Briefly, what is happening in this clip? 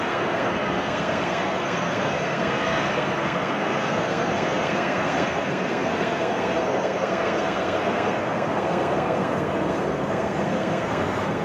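Jet airliner engines running with a loud, steady rushing noise and a faint high whine.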